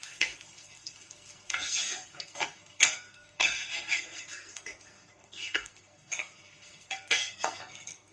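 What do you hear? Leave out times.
Steel spatula scraping and knocking against a metal wok as pieces of food are turned in hot oil, over a steady sizzle of frying.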